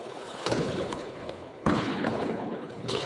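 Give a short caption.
Skateboard wheels rolling on pavement.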